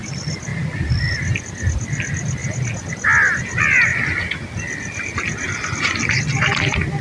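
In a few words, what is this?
bird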